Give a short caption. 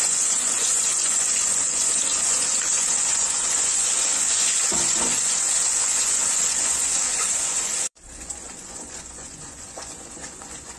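Masala paste sizzling loudly in hot oil in a frying pan, a dense, steady high hiss. After a sudden break it turns quieter.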